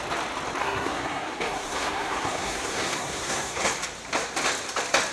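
Hard plastic wheels of a child's push-along baby walker rolling over a concrete walkway, a steady rolling noise. Near the end it breaks up into a few separate knocks and clacks.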